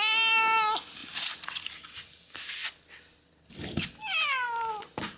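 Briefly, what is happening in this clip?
Domestic cat yowling.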